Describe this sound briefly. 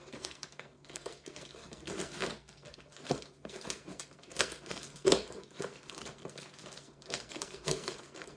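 Packing tape being peeled and ripped off a cardboard box by hand, with the box flaps rustling and crinkling: irregular crackly rustles.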